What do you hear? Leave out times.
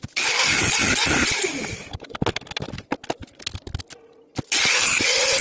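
Handheld angle grinder cutting and grinding a metal barrel door bolt in four separate bursts.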